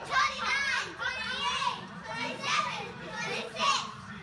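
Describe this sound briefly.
Children shouting and squealing excitedly, high voices overlapping in short bursts.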